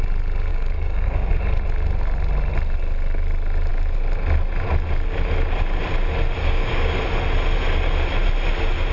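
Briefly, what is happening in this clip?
Piaggio MP3 three-wheeled scooter riding along a road: its engine running under a steady rush of wind noise, heavy in the low rumble.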